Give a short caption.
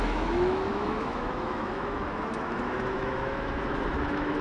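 Kugoo M4 Pro electric scooter accelerating: its motor's whine rises slowly and steadily in pitch as speed builds, over a constant rush of wind and tyre noise.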